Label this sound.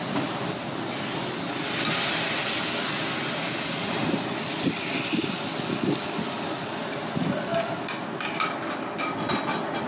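sizzling pan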